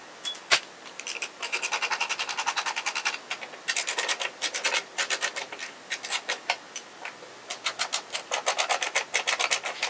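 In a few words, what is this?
clicking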